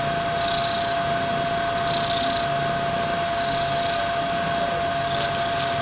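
Mother cat purring low while her kittens nurse, the purr coming and going with her breaths, over a steady hum.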